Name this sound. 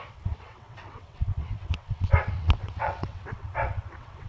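puppy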